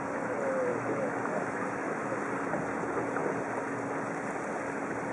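A boat's motor running steadily underway, a constant low hum under the rush of water and wind.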